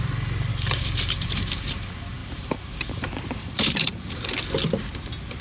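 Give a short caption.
Metal clinks and rattles of hand tools working on the starter motor of a Hindustan Ambassador's BMC 1.5 L diesel, which is being unbolted because it no longer turns the engine over.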